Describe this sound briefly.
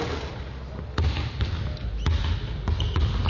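Several basketballs bouncing on a hardwood gym floor: a busy, uneven run of dribble thuds and knocks, with a few short sneaker squeaks.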